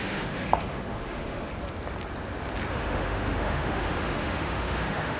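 City street traffic ambience: a steady hum of passing cars, with one short sharp click about half a second in.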